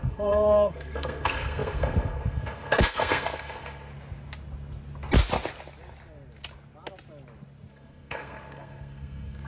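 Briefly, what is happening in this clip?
Over-and-under shotgun fired at clay targets in three pairs of shots.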